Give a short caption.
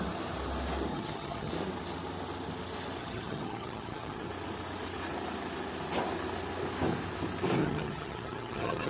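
Old Toyota Dyna dump truck's engine held at raised, steady revs to drive the tipping hoist.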